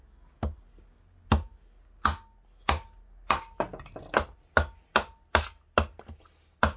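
Large knife chopping down into the top of a sawn wooden log, splitting a wedge of wood away: about a dozen sharp wooden knocks, coming faster after the first few, many followed by a brief metallic ring from the blade.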